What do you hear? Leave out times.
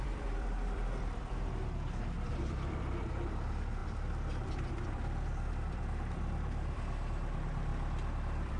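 MTZ-82 Belarus tractor's four-cylinder diesel engine running steadily, heard from inside the cab.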